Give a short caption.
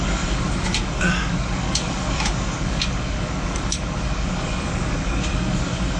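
Steady low background rumble.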